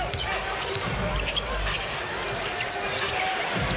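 Arena crowd noise with a basketball being dribbled on a hardwood court during live play.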